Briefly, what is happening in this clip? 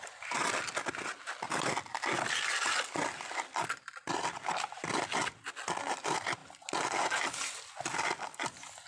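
Blue plastic toy shovel scraping and scooping dry, gritty soil, stroke after stroke, with soil spilling off the scoop.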